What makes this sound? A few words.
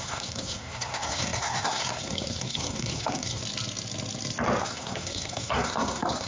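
water tap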